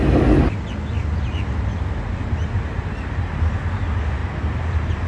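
Guangzhou tram heard from inside as it runs, a loud low rumble that cuts off under a second in. A quieter steady low outdoor rumble follows, with a few faint bird chirps.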